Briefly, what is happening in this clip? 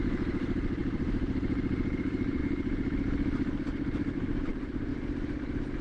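Triumph 900 motorcycle engine running under way at town speed, heard from the rider's seat with wind noise.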